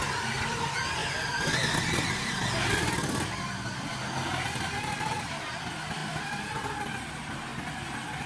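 Small engine of a bamboo train (norry) rail cart running steadily as the cart rolls along the track, with a constant low hum and rattling.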